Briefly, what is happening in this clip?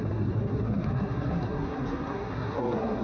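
Street traffic: a motor vehicle's engine running close by.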